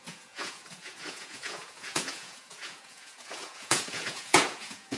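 Gloved punches and kicks landing in light kickboxing sparring: irregular sharp slaps and knocks, with feet thudding and shuffling on the mat. The hardest hit comes about four and a half seconds in.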